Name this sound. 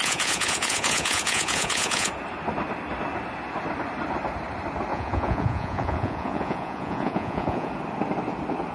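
clicking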